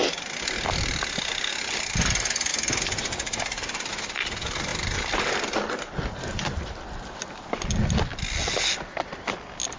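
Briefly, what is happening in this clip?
Mountain bike riding down a loose dirt trail: tyres crunching over dirt and rocks, with the bike knocking and rattling over bumps.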